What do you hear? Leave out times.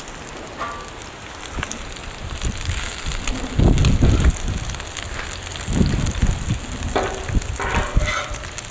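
Bacon, sausage patties and hash browns sizzling steadily on a Blackstone flat-top griddle.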